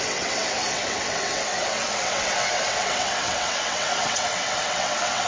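Hair dryer blowing steadily with a faint motor whine, drying a dog's wet coat after a bath. A single short sharp click about four and a half seconds in.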